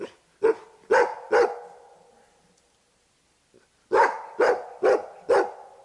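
Hunting dog barking at a sable it has treed: four quick barks, a pause of about two seconds, then five more.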